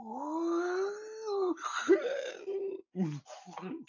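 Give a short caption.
A man's wordless vocal improvisation.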